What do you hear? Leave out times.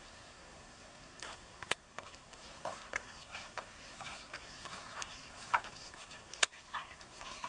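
Crinkling and rustling of a plastic food bag as it is handled and eaten from, strongest in two stretches early on, with small utensil scrapes and a few sharp clicks later.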